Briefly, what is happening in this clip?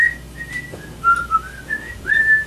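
Whistling: a run of short, clear notes that step and slide up and down in pitch.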